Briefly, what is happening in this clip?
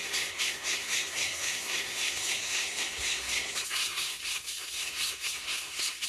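Handheld steam cleaner on maximum steam, hissing steadily as the nozzle and a stiff wire brush are worked into dried paint caked in car carpet.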